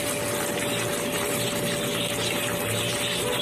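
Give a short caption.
Apple halwa mixture cooking in a steel pan on a gas stove as it is stirred with a wooden spoon: a steady, faint hissing and bubbling.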